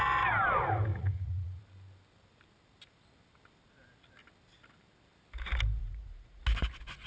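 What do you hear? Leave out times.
DJI Phantom quadcopter's electric motors and propellers spinning down after landing.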